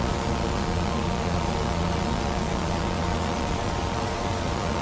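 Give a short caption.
A steady electric-sounding hum.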